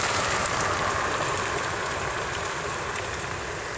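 A car passing on the road, its tyre and engine noise a steady rush that slowly fades as it drives away.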